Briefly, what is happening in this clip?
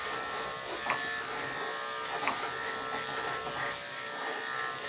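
Electric pet grooming clippers running with a steady buzz while a small dog is clipped. A few short sharp clicks stand out over the hum.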